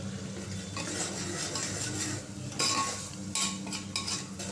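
A metal ladle stirring spiced tomato-onion masala as it sizzles in oil in an aluminium pressure cooker. The ladle scrapes and knocks against the pot several times in the second half.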